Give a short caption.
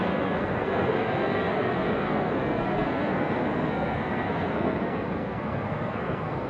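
Jet airliner's engines passing.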